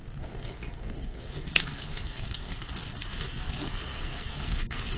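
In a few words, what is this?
water tap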